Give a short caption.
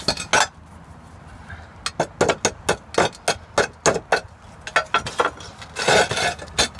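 Sharp hammer taps and clinks on roof tiles and a metal tile-foot bracket, as the underside of a tile is chipped to clear the bracket.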